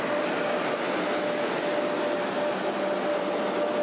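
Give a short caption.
An EP1M electric locomotive and its passenger coaches rolling slowly past on arrival at a station: a loud, steady noise of wheels on rail with a steady high whine running through it.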